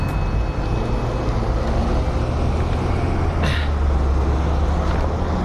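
Wind noise on the microphone of a camera on a moving bicycle, a heavy steady low rumble, with cars passing on the road alongside; one goes by about three and a half seconds in, its pitch falling as it passes.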